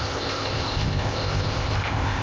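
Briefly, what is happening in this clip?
Wind rumbling on the camera microphone of a road bike being ridden at speed.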